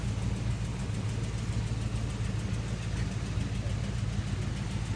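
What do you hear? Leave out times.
1954 Chevrolet 3100 pickup's inline-six engine idling steadily.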